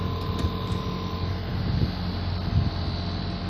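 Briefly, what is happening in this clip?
Mr. Cool 36,000 BTU three-zone mini-split outdoor unit running steadily, its compressor pumping the system down with the liquid valve shut, drawing the refrigerant back into the condenser as the suction pressure falls toward zero. A few sharp clicks stand out over the hum.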